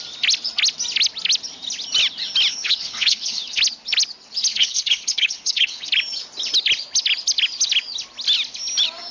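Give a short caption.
Bar-winged prinia (ciblek) calling busily.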